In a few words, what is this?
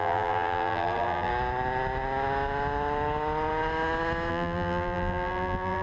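scooter engine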